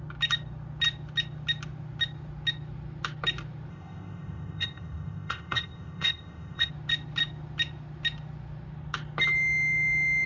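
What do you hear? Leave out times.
ToolkitRC M6D LiPo charger's button beeper sounding a string of short beeps at irregular intervals as its scroll wheel is turned and pressed to step through the menu.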